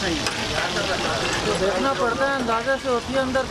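Voices talking over the steady sizzle of fish frying in oil.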